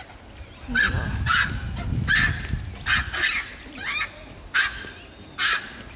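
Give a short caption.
Japanese macaques calling.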